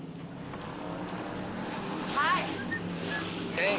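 A car engine running steadily at low revs, with a quick run of rising chirps about halfway through and a short voice-like sound near the end.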